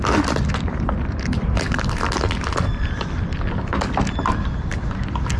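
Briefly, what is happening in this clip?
Two cats crunching dry kibble: irregular sharp crunches and crackles in quick clusters.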